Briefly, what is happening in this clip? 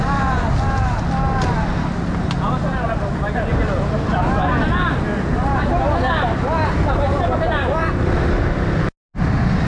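Steady wind and road rumble on a camera riding a bicycle through town traffic.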